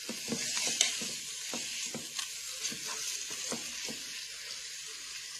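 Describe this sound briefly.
Floured chunks of stew meat sizzling in hot oil and onion as they brown in a multicooker's pot.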